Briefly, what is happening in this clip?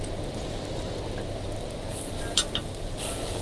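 Khanom buang batter being spread in thin rounds on a hot flat metal griddle with a small metal spatula: steady scraping and a light sizzle, with a few sharp metal clinks.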